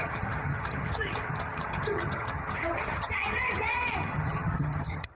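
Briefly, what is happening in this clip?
Tree branches and leaves rustling and clicking against a handheld phone as it moves through the foliage.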